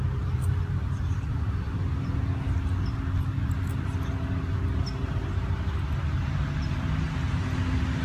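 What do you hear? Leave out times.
Steady low outdoor rumble with a few faint high ticks and chirps scattered through it.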